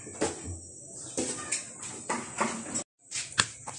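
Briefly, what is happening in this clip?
A utensil knocking and scraping in irregular strokes in a wide metal pan of cooked kalamay, a thick sticky-rice and sugar paste.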